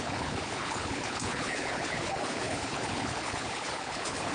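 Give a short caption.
Heavy rain and strong wind from Hurricane Iota make a steady rushing noise, broken by a few sharp ticks.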